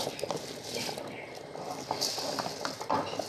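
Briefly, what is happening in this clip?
Raw rice being pushed by hand from a steel bowl into a steel pot of boiling water, with scattered clicks and knocks of the metal bowl against the pot over a steady hiss from the boiling pot.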